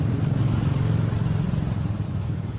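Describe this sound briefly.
Steady low rumble of background noise that swells and eases slightly, with no distinct events.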